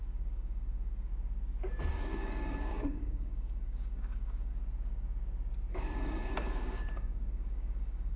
Cabrera d'Anoia, Barcelona, Spain - 2014-04-17 Calafou: Bookscanner
A DIY Bookscanner in operation at the Calafou Hacklab. The scanner was designed by Voja Antonic for the Hack The Biblio project.
Soundman OKM II Classic Studio -> Olympus LS-11
17 April 2014